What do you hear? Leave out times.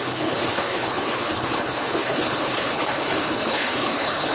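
Clicks and knocks of a CRT television's chassis board being handled and slid out of its plastic cabinet, over a steady background hiss.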